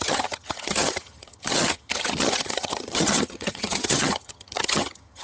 Snow steps Tallinn 21.01 near sea
Recorded Tascam DR44WL at winter morning near baltic sea
walk, footstep, walking, Winter, foot, step, shoe